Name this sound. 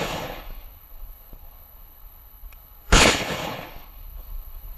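pistol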